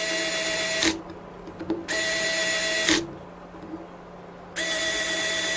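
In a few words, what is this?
electric screwdriver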